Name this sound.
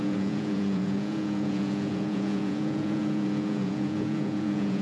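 outboard motor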